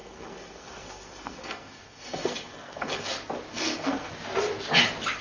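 Rustling and scuffling of clothes and rope as a bound, hooded captive shifts in a chair: irregular scrapes and rubs that start about two seconds in and grow busier.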